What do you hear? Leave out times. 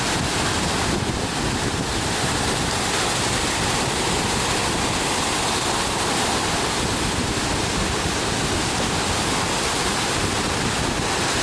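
Ocean surf breaking and washing ashore in a steady rush, with wind buffeting the microphone in low rumbling gusts.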